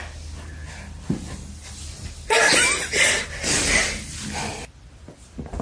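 A person's breathy laughter in a few short bursts, starting nearly halfway in.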